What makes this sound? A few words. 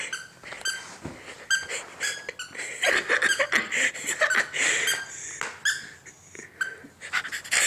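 dog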